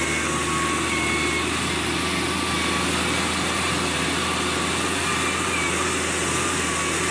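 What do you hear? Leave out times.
SDLG wheel loader's diesel engine running hard and revving as it digs and dumps sand.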